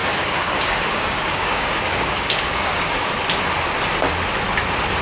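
Steady rain falling as an even continuous hiss, with a few faint clicks; the sharpest comes about three and a half seconds in.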